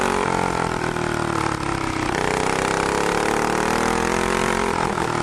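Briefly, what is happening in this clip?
Single-cylinder four-stroke clone engine of a junior racing kart, heard on board under racing load.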